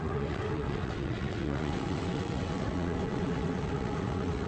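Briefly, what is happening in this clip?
Many motorcycle engines running together, idling with repeated revs that rise and fall and overlap.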